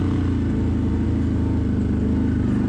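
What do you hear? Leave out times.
CFMoto 1000 ATV's V-twin engine running while riding, its pitch rising and falling with the throttle.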